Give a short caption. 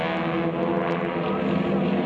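Several North American T-6 Texans' Pratt & Whitney R-1340 Wasp radial engines and propellers running in formation. The combined engine tone slides slowly in pitch as the aircraft move past.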